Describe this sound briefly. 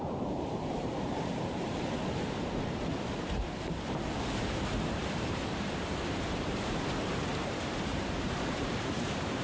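Steady, loud rushing of whitewater rapids on a steep creek.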